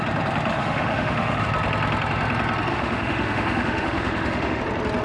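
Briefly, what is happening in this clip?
Two-wheel walking tractors' single-cylinder diesel engines running under load with a rapid, steady putt-putt beat as they haul trailers of rice sacks.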